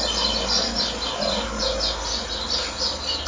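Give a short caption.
Shovels and rakes scraping and spreading hot tarmac on a road surface: a run of quick rasping strokes.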